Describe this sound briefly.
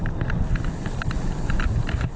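Full-suspension mountain bike riding fast down a dirt singletrack: a steady rumble of tyres over rough ground and wind buffeting the helmet-mounted microphone, with frequent clattering knocks from the bike over bumps.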